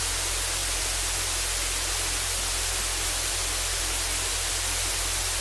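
Loud, steady hiss of static that does not change.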